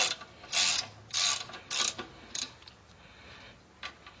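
Ratchet wrench clicking in five quick runs, close to two a second, as it loosens a brake caliper bolt; the clicking stops about two and a half seconds in.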